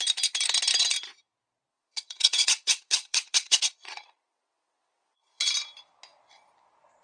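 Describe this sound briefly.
A steel file drawn in quick rasping strokes, in bursts with short pauses, across the hardened edge of a cleaver blade forged from leaf-spring steel: a file test, showing that the blade is still hard.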